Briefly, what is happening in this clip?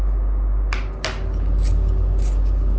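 Short scratchy strokes of a pen and coloured pencil on paper.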